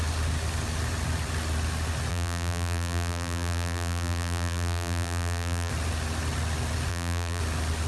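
Aircraft engine drone heard from on board: a steady low hum under rushing noise, unchanging in level, that cuts off abruptly near the end.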